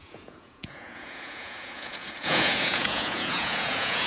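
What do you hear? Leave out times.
Firecracker fuse being lit with a jet lighter: a sharp click.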